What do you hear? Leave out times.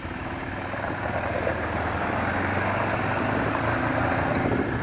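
2018 Arctic Cat Alterra ATV engine running as it is ridden around on gravel, its pitch and loudness rising and falling with the throttle.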